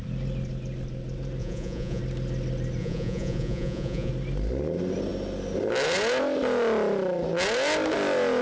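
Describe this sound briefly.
Nissan 370Z Nismo's 3.7-litre V6 heard at its dual exhaust tips.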